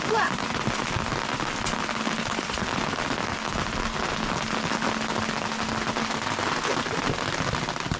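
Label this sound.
rain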